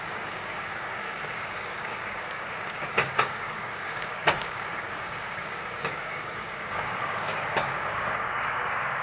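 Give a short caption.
Tractor engine running steadily, with a few short sharp cracks over it.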